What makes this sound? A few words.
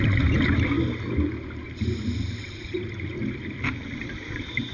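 scuba bubbles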